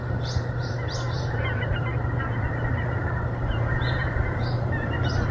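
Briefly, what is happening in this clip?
Small birds chirping.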